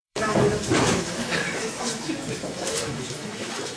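Room noise of a meeting: a low murmur of voices with scattered clicks and knocks, after a brief moment of dead silence at the start.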